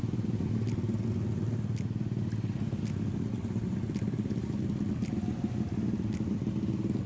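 Honda RS150R motorcycle's single-cylinder engine running at a steady pace on the move.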